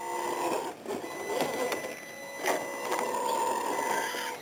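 Electric motor and gearbox of a radio-controlled rock crawler whining as it climbs over granite boulders, the whine stopping and restarting with the throttle. Sharp knocks a little past halfway as the tyres and chassis strike the rock.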